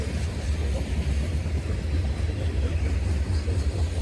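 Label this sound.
freight train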